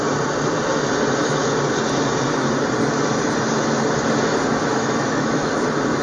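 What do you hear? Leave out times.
Double-stack intermodal train's container well cars rolling past, a steady noise of steel wheels on rail.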